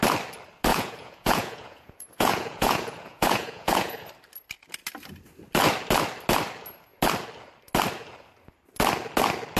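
Semi-automatic pistol fired rapidly, about eighteen sharp shots, mostly in quick pairs, with a longer pause between about four and six seconds in.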